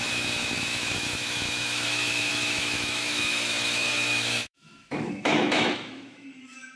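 Forte electric hammer drill boring a hole into a wall, running steadily with a high whine for about five seconds and then cutting off suddenly. About a second later a hammer knocks a few times, driving a wooden plug into the drilled hole.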